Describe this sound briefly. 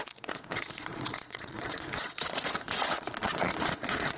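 Foil wrapper of a 2013 Elite football card pack being torn open and crinkled by hand.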